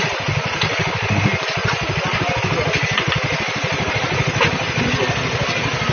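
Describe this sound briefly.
A motor vehicle engine idling with a rapid low putter, with a few sharp clinks of a steel ladle against a steel pot.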